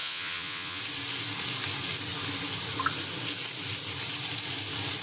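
Sliced onions and crushed garlic frying in hot oil in a kadai: a loud, steady sizzle that starts abruptly as the onions go into the oil.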